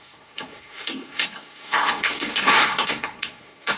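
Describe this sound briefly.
Irregular metallic clinks and scrapes of a hand wrench working the top bolts of a rear differential cover, some with a brief metallic ring.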